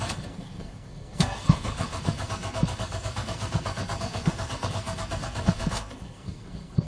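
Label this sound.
car starter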